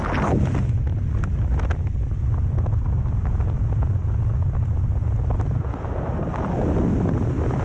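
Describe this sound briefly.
Wind buffeting a camera microphone during a parachute descent under an open canopy: a loud, steady rush, heaviest in the deep low end, easing briefly a few times.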